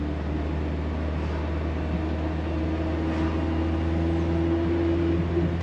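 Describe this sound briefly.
Toyota Corolla AE86's engine heard from inside the cabin while driving.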